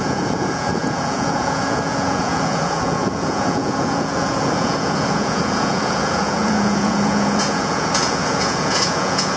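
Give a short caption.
Diesel engine of a Link-Belt RTC-80100 rough-terrain crane running steadily, with wind noise on the microphone.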